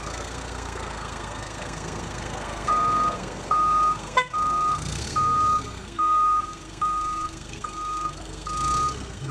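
Forklift engine running, then about two and a half seconds in its reversing alarm starts: a steady, evenly spaced single-pitch beep, about one and a half beeps a second, as the forklift backs away with the load.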